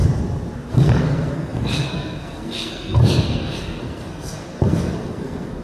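Heavy thuds on a hall floor, about one a second and echoing, with a few short, high squeaks between them.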